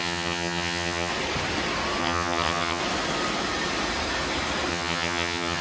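About a dozen robot vacuums of several makes, including iRobot Roombas, running at once on a hardwood floor: a steady, even whir of their suction motors and brushes.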